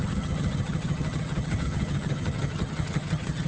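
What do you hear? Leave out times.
Suzuki Marauder's V-twin motorcycle engine running on its first start, with a fast, even exhaust beat.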